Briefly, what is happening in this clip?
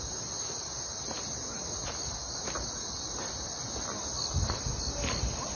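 Steady high-pitched drone of insects in the trees, with footsteps on a dirt path scattered with dry leaves.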